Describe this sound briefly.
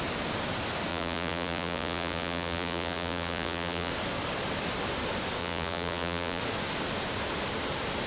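River rapids in flood: a steady, unbroken rush of churning whitewater pouring over rocks, the river running high and swollen after a tropical storm.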